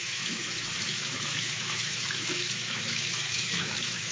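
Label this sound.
water tap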